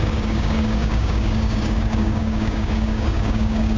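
CSX coal train passing at close range: the diesel locomotives run with a steady hum and several held tones over a continuous rumble of wheels on rail as the trailing locomotive and then coal hopper cars roll past.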